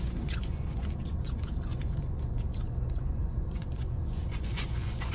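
A person chewing food with short, soft mouth clicks, over a steady low hum inside a car. Near the end, a small plastic condiment packet is handled.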